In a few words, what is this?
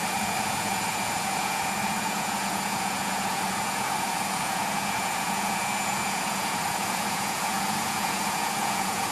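CNC machine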